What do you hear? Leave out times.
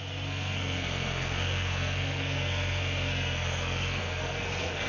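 Skid-steer loader's engine running steadily while the machine lifts and sets round hay bales onto a bale feeder.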